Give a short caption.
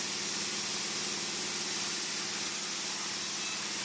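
Log-sawing machine in a sawmill running steadily: an even mechanical hum under a constant hiss, with no clear breaks or separate cuts.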